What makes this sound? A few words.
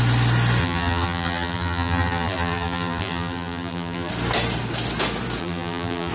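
train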